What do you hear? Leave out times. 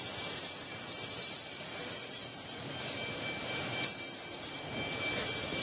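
Freight train passing a railroad grade crossing.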